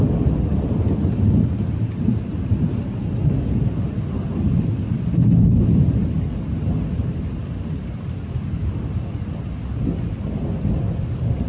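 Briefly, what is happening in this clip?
Thunder rumbling almost without a break, swelling and fading in several long rolls.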